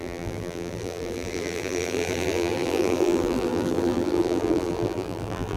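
Engine hum of a passing vehicle, growing to its loudest about halfway through and then easing off, over a steady rushing noise.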